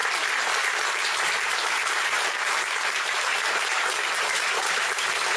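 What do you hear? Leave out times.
Audience applauding in a long, steady round of clapping.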